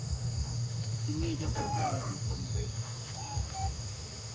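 Steady chorus of insects, crickets, trilling in two high bands, over a low rumble, with a brief bending voice-like call about two seconds in.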